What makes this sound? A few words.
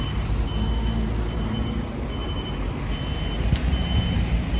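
bus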